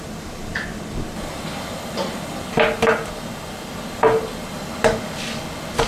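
About five sharp knocks with a short metallic ring, from a steel cleaver and a large aluminium pot as raw chicken is cut and handled. A close pair comes about three seconds in, then single knocks about a second apart.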